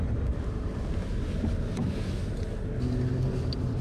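Steady low rumble of wind on the microphone over the water, with a single sharp click about two seconds in from the fishing rod and baitcasting reel being handled.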